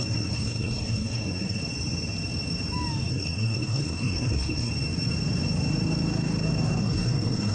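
Steady, high-pitched insect drone holding two pitches, over a low background rumble, with one short chirp about three seconds in.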